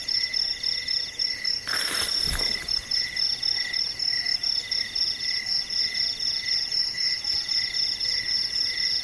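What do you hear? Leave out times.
Night insects trilling steadily in several overlapping high, fast-pulsing tones, one of them chirping in short repeated bursts.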